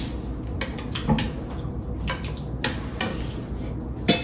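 Spoons clinking and scraping against ceramic plates and serving bowls while people eat and serve themselves, a run of irregular light clinks with one sharper, louder clink near the end.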